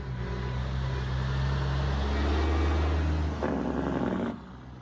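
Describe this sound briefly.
Big-rig semi trucks with tall straight exhaust stacks passing close by, their diesel engines loud and deep with some rise and fall in pitch.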